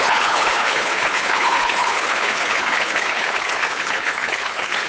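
A crowd clapping and applauding, a steady crackle of many hands that eases slightly toward the end.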